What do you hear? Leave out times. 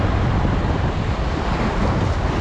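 Sea waves washing against the shore with wind buffeting the microphone.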